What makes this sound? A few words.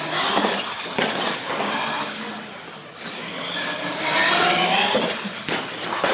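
RC truck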